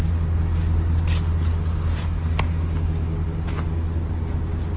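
An engine idling steadily with a low, even hum, with a few light clicks over it.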